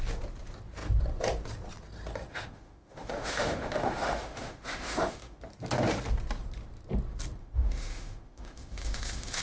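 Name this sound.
card pack wrapper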